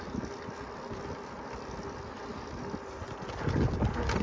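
Steady rumble of a bicycle being ridden along a sidewalk: tyre noise and wind on the microphone. The rumble swells louder about three and a half seconds in.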